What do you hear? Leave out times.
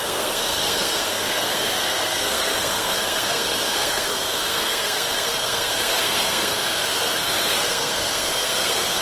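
Hand-held hair dryer running steadily, blowing air through long hair: a continuous rushing hiss with a faint high motor whine.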